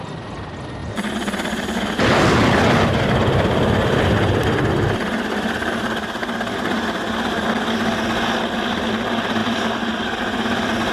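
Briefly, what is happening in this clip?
Mi-28N attack helicopter heard from the cockpit: a steady rotor and turbine drone with a low hum.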